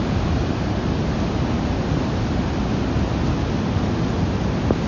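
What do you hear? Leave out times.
Steady rushing of a mountain torrent in flood, mixed with wind buffeting the microphone.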